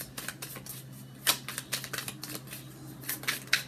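Tarot cards being shuffled and handled, a quick, uneven run of light clicks and snaps, with sharper snaps about one and a half seconds in and near the end. A steady low hum sits under it.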